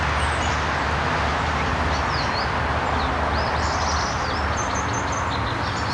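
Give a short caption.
Small songbirds chirping: many short, high calls scattered through, over a steady rushing background noise and a low hum.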